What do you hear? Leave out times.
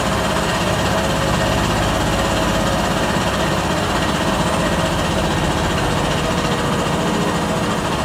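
Bosch WAT28370GB washing machine in its first intermediate spin, the drum spinning steadily to pull water from the load between wash and rinse. The motor and drum give a steady, even hum with a faint high whine over it.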